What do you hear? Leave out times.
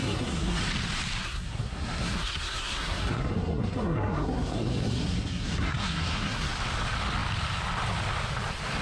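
Wind buffeting an action camera's microphone during a downhill ski run, along with the hiss of skis sliding on packed snow. The hiss swells and fades through the turns.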